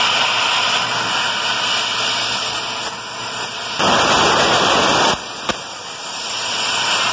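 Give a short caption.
CNC plasma cutting torch firing its arc, a loud even rushing hiss that switches on and off abruptly.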